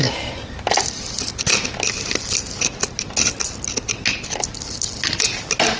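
Hand tool scraping and picking at gritty rock: irregular sharp clicks and gritty scrapes.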